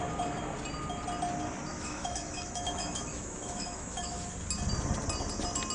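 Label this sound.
animal bells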